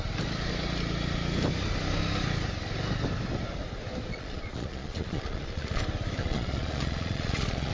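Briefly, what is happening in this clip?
Motorcycle engine running at low speed over a rough gravel track, with wind noise on the microphone and occasional short knocks.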